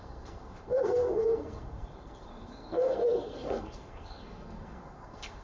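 Two short, low-pitched animal calls about two seconds apart, each falling slightly in pitch and standing out over a faint background.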